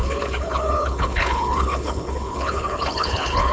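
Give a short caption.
A flock of desi chickens clucking and calling in many overlapping short calls.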